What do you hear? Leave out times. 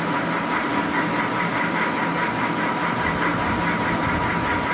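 Steady background hiss and hum with faint steady whining tones, unchanging throughout.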